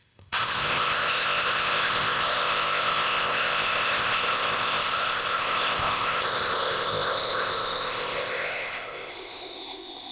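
Angle grinder with a grinding disc grinding down a TIG weld on a steel bandsaw blade; it starts abruptly about half a second in, a loud grinding noise over a steady motor whine. Near the end the disc comes off the work and the whine falls as the motor spins down.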